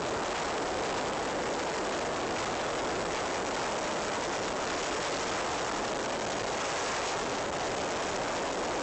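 Motorcycle riding at road speed: a loud, steady drone of engine and wind rushing over the microphone, without change.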